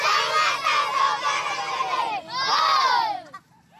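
A group of young boys in a team huddle shouting a cheer together in unison, counted in beforehand: one long shout, then a second, shorter shout about two and a half seconds in.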